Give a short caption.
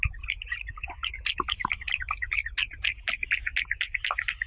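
A cat eating minced chicken and egg close to the microphone.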